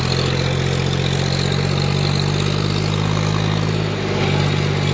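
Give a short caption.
John Deere tractor's diesel engine running as the tractor drives across a field. Its pitch steps down and back up several times as the engine speed changes.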